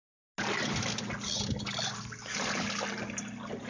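Water lapping and splashing against a boat's hull, with a steady low hum underneath. It starts about half a second in, after a moment of silence.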